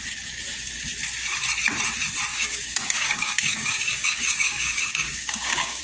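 Spice paste sizzling in hot oil in an aluminium pot while it is stirred and scraped, a steady high hiss broken by many short scraping clicks. The masala is being cooked down until it thickens.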